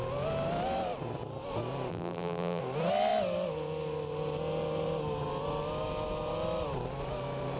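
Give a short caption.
FPV racing quadcopter's brushless motors and propellers whining, heard from on board, the pitch rising and dipping with the throttle.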